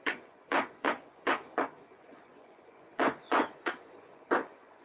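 Chalk writing on a blackboard: a run of short, sharp taps as the letters are stroked on, five in the first two seconds and four more starting about three seconds in.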